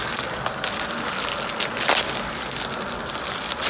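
Plastic wrapping around a pack of yarn skeins crinkling as it is pulled open by hand, with scattered small crackles and one sharper snap about halfway through.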